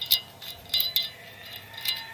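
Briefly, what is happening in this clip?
Light metallic clicks and ticks of a thin spring-steel wheel-stud retaining clip being pried and worked off a lug stud on a brake rotor hub with a flat screwdriver.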